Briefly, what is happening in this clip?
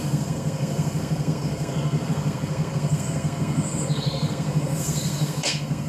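Electric potter's wheel motor running with a steady low hum while a bowl is trimmed on it.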